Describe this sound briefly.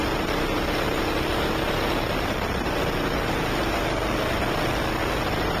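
9 hp go-kart engine running hard close to the microphone, its pitch rising and falling a little through the corners, under a dense rushing noise.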